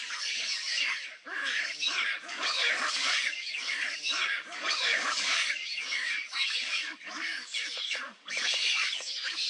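Macaques screaming and squealing over one another in a squabble, a dense run of high-pitched calls with only brief pauses.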